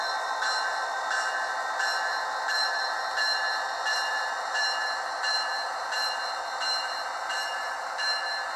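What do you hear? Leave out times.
Model railroad grade-crossing signal's bell ringing over and over at an even pace, with the running noise of a passing model Amtrak train beneath it.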